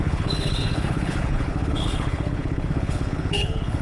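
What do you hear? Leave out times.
Triumph 400X's single-cylinder engine running as the motorcycle is ridden, a steady, evenly pulsing exhaust note.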